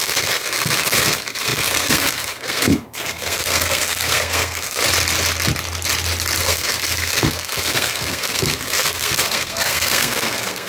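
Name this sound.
plastic bag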